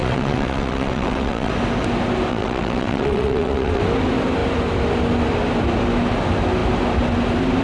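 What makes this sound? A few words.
ambient music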